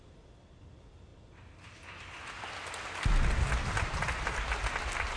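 Audience applause that starts about two seconds in and swells to a steady clapping. A loud low thump, about a second long, comes as it grows.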